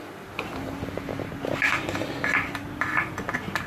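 Light, irregular clicks and scrapes of a wooden craft stick against a small plastic cup and bowl as slime mixture is scraped out.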